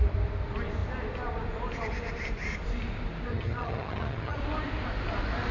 New Taipei City, Taiwan - Street dance competitions